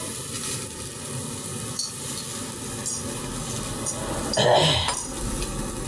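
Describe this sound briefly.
Green peppers and tomato slices sizzling on an electric griddle, a steady hiss.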